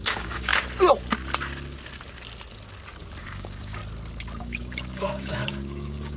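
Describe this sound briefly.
Wet sand and muddy water trickling and splashing as bare hands scoop crabs out of a wet sand hole, with scattered clicks from the handling.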